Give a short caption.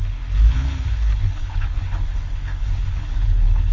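Jeep engine running at low revs as it crawls over a rocky trail, a steady low rumble with a few faint knocks and ticks.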